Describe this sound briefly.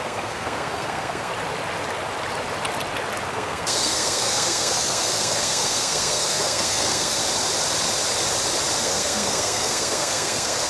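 Stream water running steadily.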